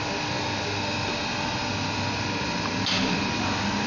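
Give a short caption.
Steady hum of a café espresso machine.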